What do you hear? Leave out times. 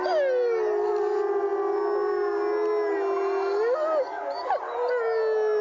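A pack of gray wolves howling in chorus.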